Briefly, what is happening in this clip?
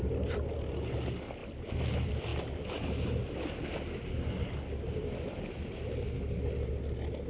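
Boat engine running steadily, with water rushing along the hull.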